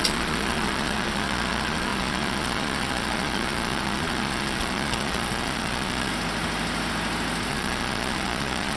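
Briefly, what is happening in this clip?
Engine powering a Foley Belsaw circular sawmill, running steadily.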